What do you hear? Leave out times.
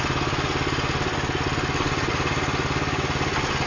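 Small gas engine of a Woodland Mills bandsaw sawmill idling steadily.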